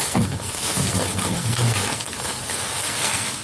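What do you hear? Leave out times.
Dried laver sheets (gim) rustling and crackling as an extra sheet is peeled off a bamboo rolling mat, with a few faint ticks of handling.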